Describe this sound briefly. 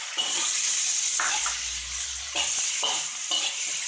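Metal spatula scraping and clicking against a wok of shallots frying in oil.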